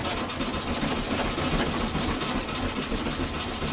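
A hospital bed's metal frame and side rails rattling loud and fast, shaken by a patient's convulsive seizure movements.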